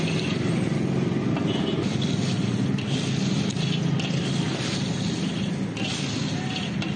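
In-shell peanuts being stirred through hot roasting sand in a large wok with a perforated metal ladle: a continuous scraping, rattling rush of shells and grit against the pan, with brighter scrapes about once a second. A steady low rumble runs underneath.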